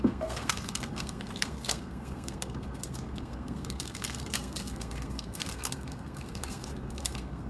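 Foil trading-card pack being torn open and its wrapper crinkled by hand: a run of irregular crackles and rustles.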